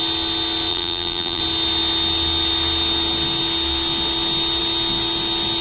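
An 1800 PSI Ryobi electric pressure washer's motor and pump run at a steady high whine under load, while water sprays from a short pressure washer gun with a 40-degree fan tip and hisses against the car.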